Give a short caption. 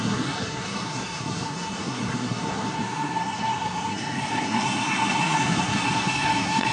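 PESA Elf electric multiple unit rolling slowly along the platform, its wheels and running gear rumbling.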